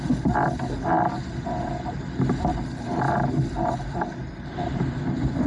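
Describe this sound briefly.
Starboard 104-litre windsurf board planing over chop: a steady rush of water under the hull, broken by irregular slaps and knocks as it hits the waves.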